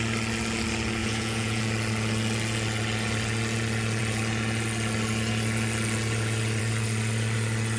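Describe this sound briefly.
Antique tractor engine running steadily at one unchanging pitch, a loud, even hum with no revving up or down.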